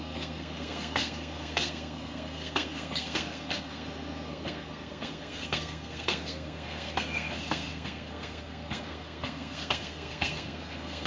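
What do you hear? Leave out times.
Train of railway oil tank wagons rolling slowly past, the wheels clicking over the rail joints.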